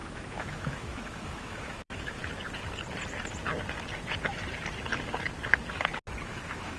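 A pack of young dogs eating cooked fish and eels together: many short, irregular wet smacks, chews and crunches overlapping one another.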